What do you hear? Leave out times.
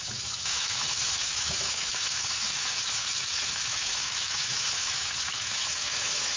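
Sparse small clicks and taps as seasonings go into a small glass bowl, near silence between them.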